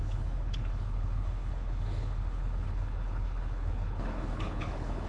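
A steady low machine hum, like an engine or motor running, throughout. A broader noise joins it about three and a half seconds in.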